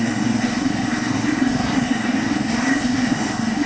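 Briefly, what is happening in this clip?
A steady engine drone with an even, unchanging pitch, heard through a television's speaker.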